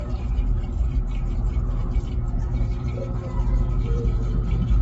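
Aquarium water trickling and dripping, with small bubbling blips, over a steady low hum from the tank's filter equipment.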